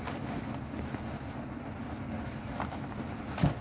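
Steady low background rumble, with a few faint taps and rustles as a plastic-sleeved garment pack is handled; the clearest tap comes near the end.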